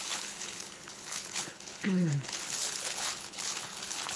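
Clear plastic bags and sleeves crinkling and rustling as hands handle and shuffle them, irregular and on and off.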